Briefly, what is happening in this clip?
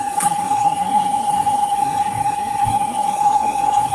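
Steady high tone held without a break over a faint low rumble.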